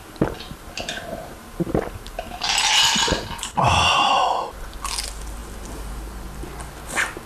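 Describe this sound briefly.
Close-miked chewing and crunching of crispy fried chicken and french fries, a steady run of short crisp bites.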